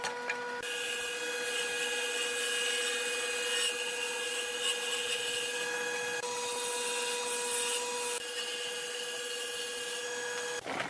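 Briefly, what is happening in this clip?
A woodworking thickness planer running as pallet boards feed through it: a steady machine whine under the rough noise of the cutterhead shaving wood. The sound changes abruptly a few times.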